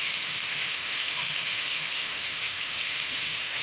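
Sliced onions, tomatoes, green chillies and crushed ginger-garlic sizzling steadily in oil in a metal kadai, a constant hiss with fine crackles.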